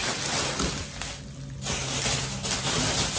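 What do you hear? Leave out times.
Bubble wrap and plastic packing crinkling and rustling as a bubble-wrapped exhaust header is lifted out of a cardboard box, with sharper crackles here and there.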